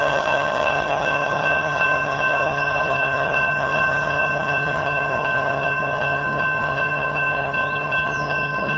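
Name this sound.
train horn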